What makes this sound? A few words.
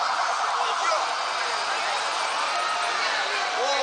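siren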